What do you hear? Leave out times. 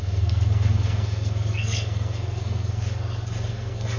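A steady low mechanical hum, like an engine running, throughout.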